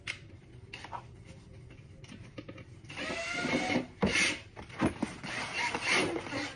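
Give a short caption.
Cordless drill/driver running in short bursts as it drives screws into a children's chair.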